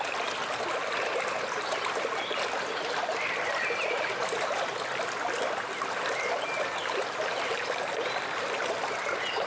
Sirutėnai, Lithuania, at streamlet
standing at the small streamlet
Utenos rajono savivaldybė, Utenos apskritis, Lietuva, 29 May, ~17:00